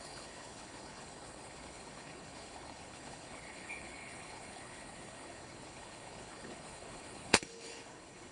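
A single sharp air rifle shot about seven and a half seconds in, over faint, steady outdoor background noise.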